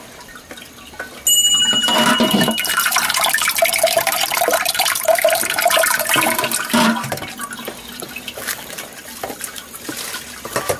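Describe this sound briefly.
Grape juice trickling and dripping from the spout of a wooden basket wine press into a bowl.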